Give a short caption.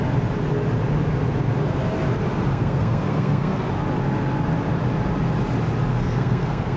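Steady din of many motor scooters and cars driving across a railway level crossing, their small engines running together.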